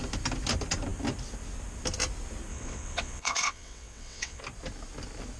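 Scattered light clicks and taps of a hand tool against the plastic dashboard trim around a truck's radio opening, with a sharper double click just before three and a half seconds in.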